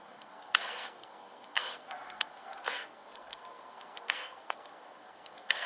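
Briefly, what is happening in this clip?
Power drill driving screws through plastic sheeting into a log, run in about a dozen short bursts with the motor whining up and down in speed each time.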